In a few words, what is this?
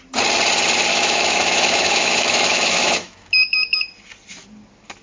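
banknote counter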